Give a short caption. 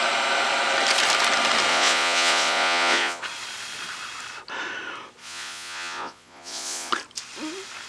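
Heat gun running on its cool-down setting, its fan motor blowing with a steady whir.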